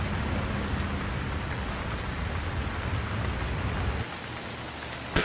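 Steady hiss of rain falling, with a low hum under it that drops away about three and a half seconds in and a single sharp knock near the end.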